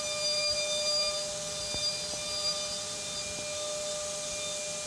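High-speed spindle of a DATRON M8 Cube CNC milling machine running a long insert cutting tool through roughing cuts on a small part: a steady high whine of several pitches over a hiss, with a few faint ticks.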